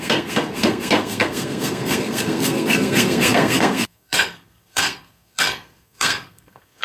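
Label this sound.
forging hammer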